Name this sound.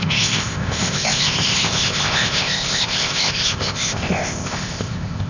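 birds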